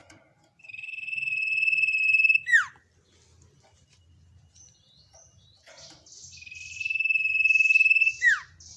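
Sirtu songbird singing two long, steady whistled notes, each about two seconds, swelling louder and ending in a quick downward slur. The second is followed by a quick run of short, higher chirps.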